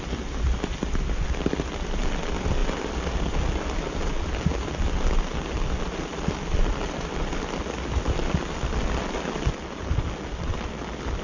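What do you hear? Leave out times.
Steady rain falling on paved ground and surfaces, an even hiss throughout.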